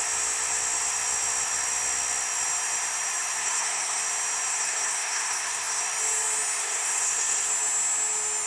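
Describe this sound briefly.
Router spindle running at full speed while a single-flute end mill cuts 3.5 mm 6061 aluminum plate on a desktop CNC. A steady high whine that shifts in pitch a few times as the cut moves along.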